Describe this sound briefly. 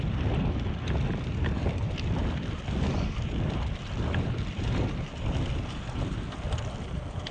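Wind buffeting the microphone of a camera on a moving bicycle, a steady loud rush. Under it the tyres of a cyclocross bike rumble over a gravel trail covered in leaves, with frequent small knocks and rattles from the bumps.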